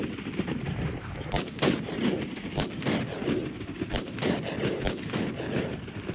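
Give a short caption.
Shotguns fired at incoming ducks.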